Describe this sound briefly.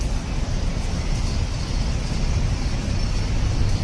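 Steady outdoor street background noise with a heavy low rumble, like nearby traffic.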